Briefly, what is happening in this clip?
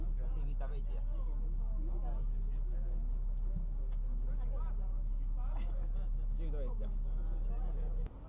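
Steady, loud low rumble of a bus engine heard inside the bus cabin, with passengers' voices chattering over it.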